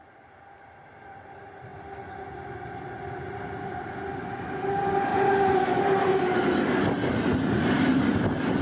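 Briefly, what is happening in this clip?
PKP ET22 electric locomotive hauling a train of open coal wagons approaches and passes at speed.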